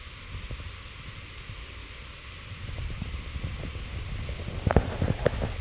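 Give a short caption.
Soft rustling as a rabbit noses and pushes a banana peel about on a rug.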